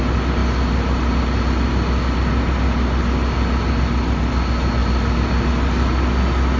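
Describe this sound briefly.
Fire engine running steadily, its engine driving the pump for the hose line: a constant low drone with a steady hum over it that does not change.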